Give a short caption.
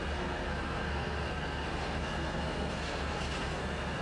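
Steady low rumbling drone of locomotive machinery as the roundhouse turntable carries an electric locomotive round beside a standing diesel shunter.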